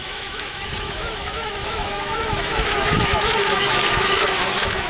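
Several electric RC racing boats buzzing with a high, wavering whine as they race, getting louder as they come nearer.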